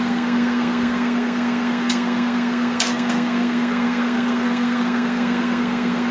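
AC TIG welding arc from a Lincoln Square Wave TIG 200, buzzing steadily with an even hiss. A few short sharp ticks come about two to three seconds in.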